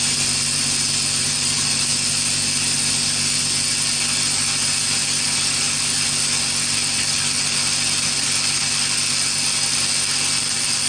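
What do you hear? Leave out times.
Electric discharge at a wire electrode in salt water: a continuous, dense crackling with a low steady hum underneath.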